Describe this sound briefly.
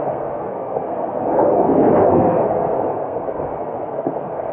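Small waves breaking and washing up the shore close by.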